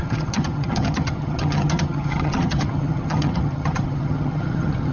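Computer keyboard typing: about a dozen irregular key presses over roughly four seconds, then the typing stops. A faint steady hum runs underneath.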